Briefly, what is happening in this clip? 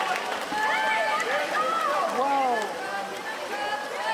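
Many voices shouting and cheering over one another.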